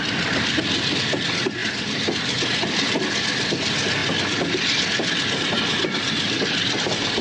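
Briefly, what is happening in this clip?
Passenger train running along the line, its wheels clattering over rail joints in a steady clickety-clack under a continuous rolling rumble.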